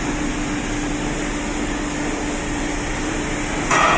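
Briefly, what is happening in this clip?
Orthopedic operating table's drive running with a steady hum as its long tabletop section tilts down.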